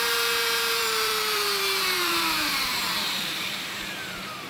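Handheld electric rotary tool (engraver) running at high speed with a steady whine, then winding down about a second in, its pitch falling and fading as the motor coasts toward a stop.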